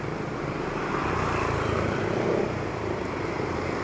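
Steady wind and road rumble from a bike ride along a street, with motor traffic around; it grows a little louder in the middle.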